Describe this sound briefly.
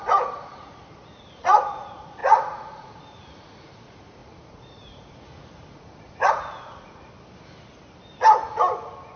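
A dog barking in single barks and quick pairs, about eight in all.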